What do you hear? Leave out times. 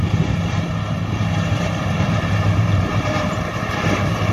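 Claas Jaguar 870 self-propelled forage harvester running under load as it chops grass for silage and blows it into a trailer, with a John Deere tractor running alongside; a steady engine drone that grows louder as the machines come closer.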